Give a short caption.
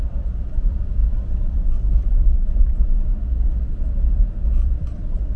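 Steady low rumble of a vehicle driving along a road, engine and road noise with no speech.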